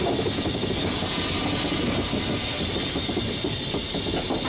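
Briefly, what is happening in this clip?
1943 Davenport-built steam locomotive heard from its cab: a low rumble with scattered knocks.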